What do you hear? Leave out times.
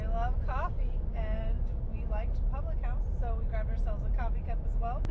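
Steady low road and engine rumble inside a moving vehicle's cabin, under a woman's talking and laughter.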